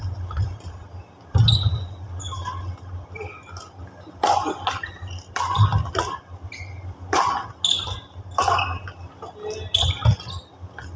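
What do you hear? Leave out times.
Badminton rackets striking a shuttlecock in a doubles rally.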